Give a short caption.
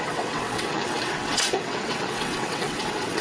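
Electric popcorn popper running with a steady hiss while kernels pop inside its clear plastic dome.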